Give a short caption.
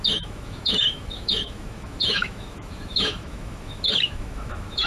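Pet budgerigars (budgies) chirping.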